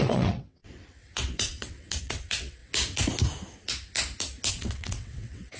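A brief loud sound at the start, then a quick, uneven run of about fifteen sharp clicks like finger snaps, stopping about a second before the end.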